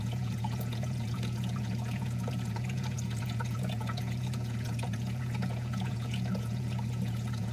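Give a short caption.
Water splashing and trickling steadily in a reef aquarium sump, over a steady low hum.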